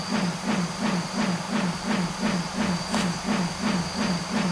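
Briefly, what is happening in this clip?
Clear liquor poured from a glass bottle into a glass.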